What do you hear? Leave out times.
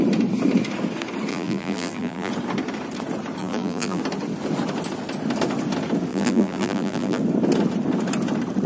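Vehicle driving along a rough dirt track: steady engine and road noise, with frequent rattles and knocks from the bumpy ride.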